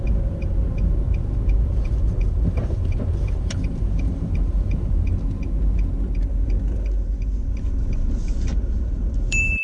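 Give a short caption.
Car engine and road noise heard from inside the cabin while driving: a steady low rumble.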